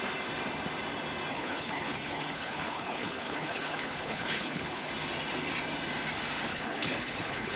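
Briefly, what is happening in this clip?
Two coupled DR1AC diesel multiple units passing at close range: steady diesel engine running with wheels clicking over the rail joints.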